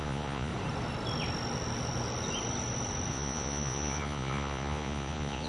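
Steady low outdoor background rumble, with a thin, high, steady whine from about half a second in until about three and a half seconds in and a few faint short chirps.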